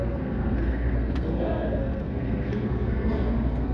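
Restaurant dining-room background: indistinct voices over a steady low hum, with a few light clicks.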